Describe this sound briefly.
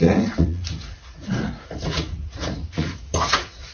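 A metal spoon clinking and scraping against a stainless steel mixing bowl in irregular strokes as rice and vegetables are stirred together.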